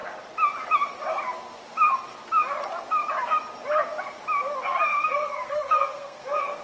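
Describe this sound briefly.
A pack of rabbit hounds giving voice as they run a rabbit's trail.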